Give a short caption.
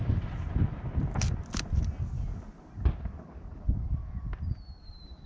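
Aerial firework shells being launched and bursting.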